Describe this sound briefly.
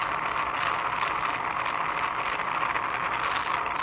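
Jeweler's soldering torch flame burning with a steady rushing hiss as it heats a silver ring to flow solder.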